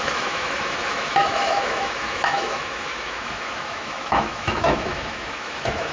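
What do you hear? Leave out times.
Mixed vegetables sizzling in hot oil tempered with panch phoron as they are tipped in from another pan and stirred with a spoon. Several sharp knocks of metal against the pan stand out from the steady sizzle.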